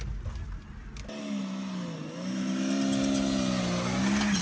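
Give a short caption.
A dense, loud rumble of a vehicle driving on sand.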